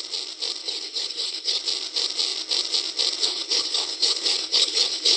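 Rail King toy train running along its track: an even rhythm of quick clicks, about four a second, over a steady hum.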